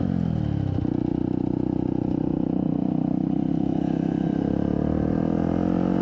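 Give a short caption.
Small motorcycle engine heard from the rider's seat while riding.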